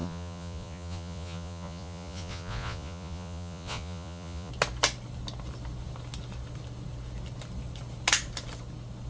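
Small handheld stapler pressed through journal paper: a sharp double click about four and a half seconds in and another near the end, between light ticks of paper being handled. A steady low hum runs underneath.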